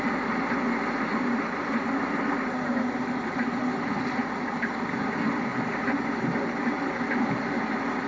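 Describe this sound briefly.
Paddle steamer under way, its paddle wheel churning the water over the steady running of the engine: an even, unbroken noise.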